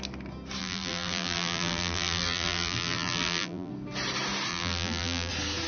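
Aerosol spray paint can hissing as white paint is sprayed onto a board, in long bursts with a short break about three and a half seconds in.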